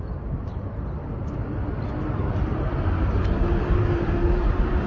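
A motor's rumble growing slowly louder, with a steady hum coming in about two and a half seconds in.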